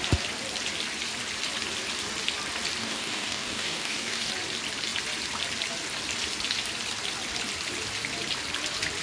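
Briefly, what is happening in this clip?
Steady rain falling, a dense patter of individual drops.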